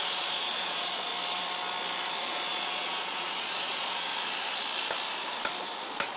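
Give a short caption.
Wooden mallet striking the top of a wooden stake, driving it into garden soil with sharp knocks.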